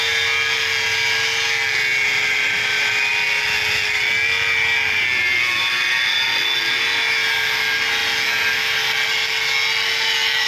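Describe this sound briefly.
Angle grinder with a cutting disc slicing through the steel shell of a rotary compressor: a steady motor whine over a harsh cutting hiss.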